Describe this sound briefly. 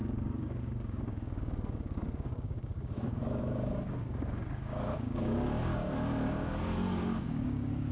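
Honda Foreman ATV's single-cylinder four-stroke engine running while riding a dirt trail, its note rising and falling several times as the throttle is worked.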